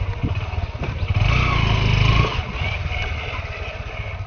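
Motorcycle engine running while riding along a dirt track. It swells louder for about a second, roughly a second in.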